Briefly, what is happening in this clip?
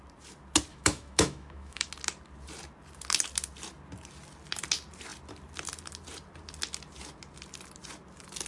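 Hands squeezing, pinching and stretching a large mound of thick white slime: a scatter of small crackles, pops and soft tearing sounds over a faint steady hum.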